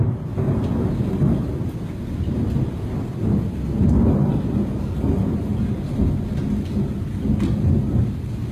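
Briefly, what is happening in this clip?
Thunder rumbling in rolling waves.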